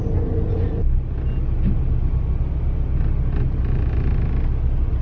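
Scania K400 coach's diesel engine idling steadily, a low hum heard from inside the upper deck of the double-decker bus. A higher droning tone drops out about half a second in.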